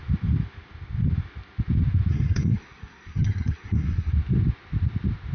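Low, irregular rumbling noise that comes and goes in gusts, like air buffeting a microphone, with a few sharp clicks, the clearest a little under two and a half seconds in.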